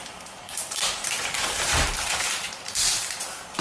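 Clear plastic wrapping film crinkling in a handful of short rustles as fingers pick at and pull off the adhesive tape sealing it.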